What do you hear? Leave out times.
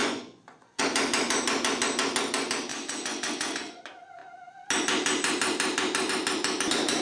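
Hammer blows on a metal punch held against copper sheet, each blow ringing.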